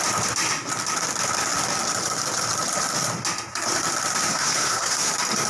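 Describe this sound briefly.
Electric hand mixer running steadily while whipping cream in a steel bowl, with a few brief pauses.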